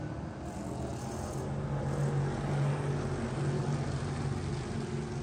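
A 358 small-block V8 dirt modified race car engine running hard on track, its note swelling louder about halfway through.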